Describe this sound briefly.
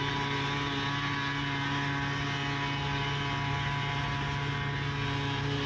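Vintage tractor's engine and a pull-type forage harvester running steadily while chopping standing corn for silage: a constant mechanical drone with a steady hum.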